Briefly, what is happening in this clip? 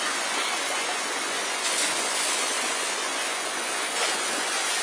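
Shallow river water rushing over and between boulders in small rapids: a steady, even rushing noise.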